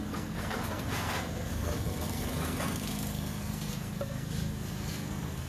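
A running engine idling with a steady low drone, with a few light clicks about a second in and near three seconds.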